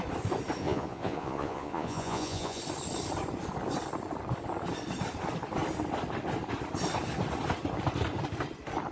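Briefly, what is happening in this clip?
DEMU train running on the track, heard from an open window of the moving coach: steady wheel-and-rail rumble with clattering over the rail joints.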